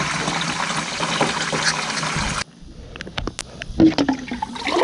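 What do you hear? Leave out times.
Liquid poured from a plastic pitcher into a plastic watering can.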